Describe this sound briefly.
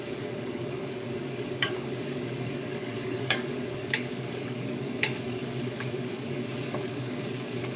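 Chopped onions sizzling as they sauté in a stainless steel pot, stirred with a wooden spatula that knocks against the pot now and then with sharp clicks. A steady low hum runs underneath.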